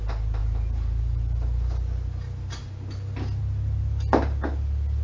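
Steel dimple dies being squeezed together in a small bench vise and handled to dimple a small aluminium part: scattered metal clicks and taps, the loudest a sharp click a little over four seconds in with a second just after, over a steady low hum.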